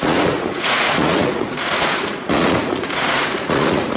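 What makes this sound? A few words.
fireworks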